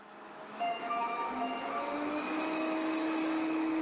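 Proscenic M7 Pro robot vacuum's suction motor spinning up to its highest power setting. After a brief quieter moment at the start, the noise grows louder about a second in, its whine stepping up in pitch before settling into a steady, louder running sound.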